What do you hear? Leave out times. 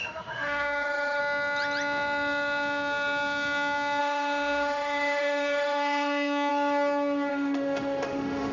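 A brief shrill whistle.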